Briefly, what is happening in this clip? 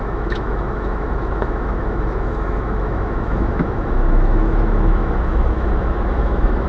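Steady engine and road noise of a car driving in city traffic, heard from inside the car's cabin.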